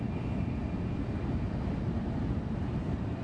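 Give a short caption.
Cabin running noise of a Tokaido Shinkansen N700-series Nozomi train at speed: a loud, steady rumble of wheels and rushing air, with a faint high hum over it.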